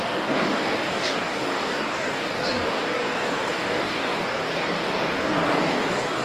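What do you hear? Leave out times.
Steady outdoor waterfront ambience: a continuous rushing noise of water and wind, with faint high chirps now and then.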